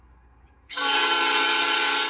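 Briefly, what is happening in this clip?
Nathan five-chime air horn sounding its chord in three blasts.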